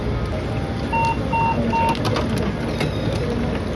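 7-Eleven self-serve coffee machine running as it pours iced coffee, then three short, evenly spaced beeps about a second in, signalling the pour is finished. A few sharp clicks follow.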